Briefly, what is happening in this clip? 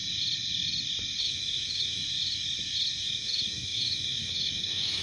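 Night chorus of crickets and katydids: a steady, high-pitched trilling with a fast, regular pulse.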